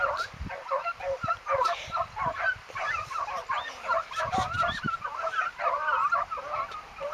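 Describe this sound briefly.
A pack of beagles in full cry, many hounds giving tongue at once in a continuous chorus of baying, as they hunt a scent.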